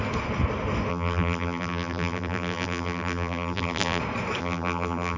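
Steady low background noise, with a brief paper rustle about three and a half seconds in as a page of a printed book is turned.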